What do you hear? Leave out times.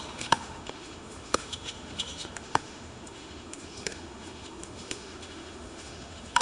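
Pickleball rally: sharp pops of paddles striking the hollow plastic ball and of the ball bouncing on the hard court, irregularly spaced.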